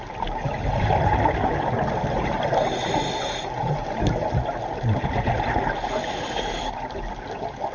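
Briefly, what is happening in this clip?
Scuba diver's regulator breathing underwater, heard muffled through a GoPro's underwater housing.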